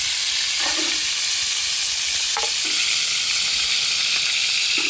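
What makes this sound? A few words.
frying meat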